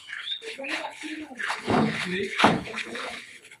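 Indistinct voices and goats bleating as the goats are led on ropes, with a sharp knock about two and a half seconds in.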